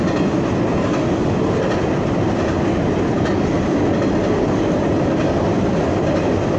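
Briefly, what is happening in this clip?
Double-stacked intermodal container cars of a freight train rolling across a steel trestle bridge: a loud, steady rumble of steel wheels on the rails and the bridge deck, unbroken throughout.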